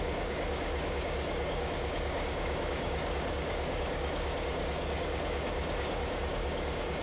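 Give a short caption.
NOHAB M61 diesel-electric locomotive's EMD 16-567 two-stroke V16 diesel engine running steadily and loud, with a fast, even low beat.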